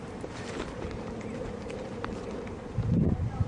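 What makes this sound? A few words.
wind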